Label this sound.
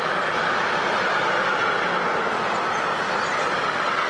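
train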